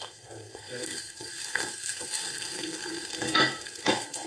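Beaten eggs and potato cubes sizzling in butter in a non-stick frying pan, a steady faint frying hiss. Two sharp knocks, about three and a half and four seconds in, are the loudest sounds.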